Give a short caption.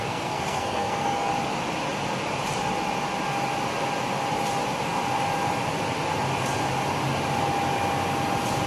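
Label finishing machine with a silk screen print unit running.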